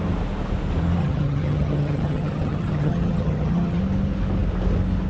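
4x4 off-road vehicle's engine running with a steady drone while driving, over rough wind and tyre noise.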